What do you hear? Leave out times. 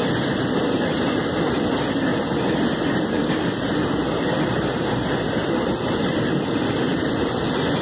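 Container freight wagons rolling past close by.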